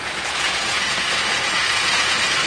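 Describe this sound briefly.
A cut of railroad tank cars being shoved slowly past on steel rails: wheels and trucks rumbling and clicking over the track, growing louder.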